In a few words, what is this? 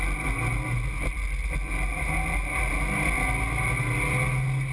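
car engine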